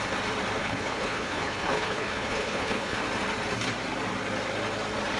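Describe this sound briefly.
Harbor Freight 6.5 horsepower single-cylinder gas engine running steadily, driving a pitman-arm log splitter while rounds of wood are fed to the wedge.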